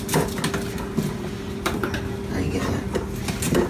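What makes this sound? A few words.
kitchen handling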